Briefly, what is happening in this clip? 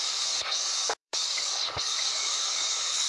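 Sawmill band saw running and cutting through a mahogany log with a steady, loud hiss.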